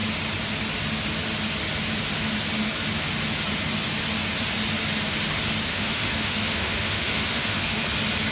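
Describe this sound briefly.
Paper machine running at production speed, about 810 m/min, making 80 gsm paper: a steady, loud rushing noise over a low hum whose tones come and go.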